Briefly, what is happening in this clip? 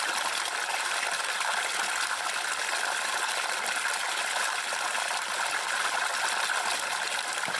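Spring water gushing steadily from a pipe spout and splashing into the water below.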